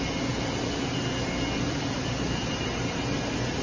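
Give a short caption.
Plastic-pipe extrusion and coiling machinery running with a steady, unbroken drone, a low hum and a faint high whine running through it.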